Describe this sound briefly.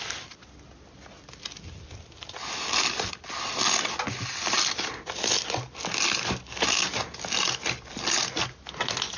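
Fluffy slime being squeezed, pressed and kneaded by hand.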